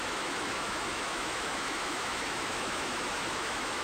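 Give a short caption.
Steady sound of water pouring, like pool water features spilling into a pool.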